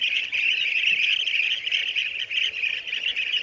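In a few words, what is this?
birds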